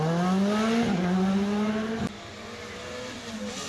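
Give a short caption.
Rally car engines at full effort through a bend, the pitch climbing through the gears, dropping on lifts and downshifts and climbing again.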